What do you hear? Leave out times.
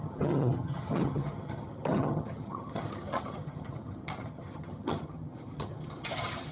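A black plastic plant pot being knocked and worked to free an aloe vera's root ball, with potting soil spilling and crumbling onto a metal baking tray.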